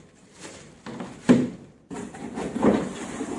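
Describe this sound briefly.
Plastic packaging rustling and crinkling as a new laptop and a plastic-wrapped bag are unwrapped and handled.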